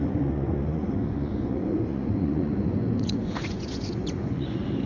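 Low steady rumble of a diesel shunting locomotive running as it moves slowly away down the tracks. A few brief high-pitched squeaks come about three to four seconds in.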